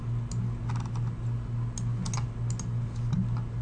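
Irregular clicks of a computer keyboard and mouse, a dozen or so sharp taps, over a steady low hum.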